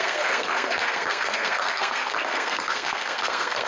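Audience applauding: many hands clapping in a dense, steady spray.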